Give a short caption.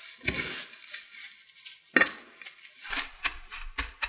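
Dry breadcrumbs rustling and crackling in an enamel tray as a potato-cube-coated corn dog is rolled through them and crumbs are pressed on by hand.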